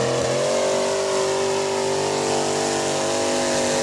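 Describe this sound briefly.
Mud-bog truck's engine revving hard as it churns through a deep mud pit.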